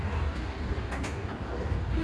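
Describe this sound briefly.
Freight train of covered hopper cars rolling past close by: a steady sound of steel wheels running on the rails, with occasional sharp clicks and knocks.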